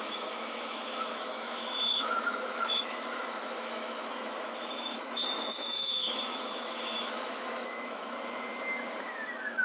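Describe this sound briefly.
WEN 6524 oscillating belt sander running with an 80-grit belt, a steady motor whine, as a pine board's edge is pressed against the belt and rounded over.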